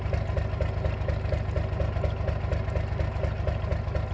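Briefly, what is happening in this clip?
Yamaha DY37 marine engine idling steadily, with an even run of firing pulses, while water from the hull's outlet pipe splashes into the sea.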